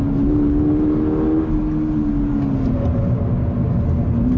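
Toyota GR86's 2.4-litre flat-four engine running under way in third gear, heard inside the cabin. The note holds steady, then falls gradually from about one and a half seconds in as the revs drop, and levels off.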